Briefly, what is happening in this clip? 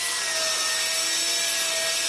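Stanley handheld circular saw ripping a long cut through a melamine board.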